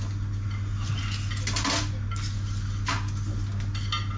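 A kitchen knife clinking and scraping against a ceramic plate as chopped onions are pushed off it, a few separate clinks, the clearest about two seconds in, over a steady low hum.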